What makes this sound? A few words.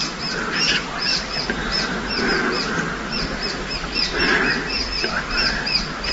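bird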